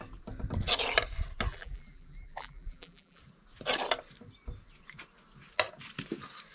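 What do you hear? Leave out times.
Metal dishes and utensils clinking and scraping during a meal, in scattered irregular knocks and short rattles.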